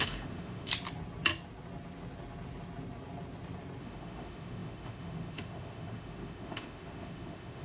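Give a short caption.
Thick shell of a large dark-green hard-boiled egg being cracked and picked off by hand.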